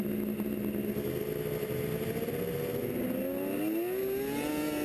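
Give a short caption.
Yamaha SRX 700 snowmobile's three-cylinder two-stroke engine with a loud racing can exhaust, running under way.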